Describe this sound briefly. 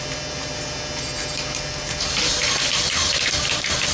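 Small tracked robot's plastic treads and gearbox clattering as it turns on a wooden floor.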